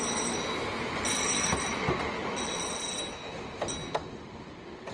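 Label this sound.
crossing bell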